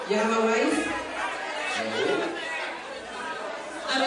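A woman's voice singing through a microphone in held notes that step up and down in pitch, over a crowd chattering.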